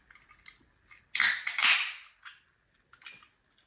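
Ring-pull of an aluminium iced-tea can being opened: a sharp crack about a second in, a second snap right after, then a short hiss of escaping gas that fades within half a second.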